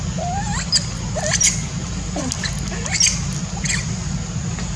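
A young macaque giving soft squeaks that glide up in pitch, with a few sharp, short chirps. They come several times over a steady low hum.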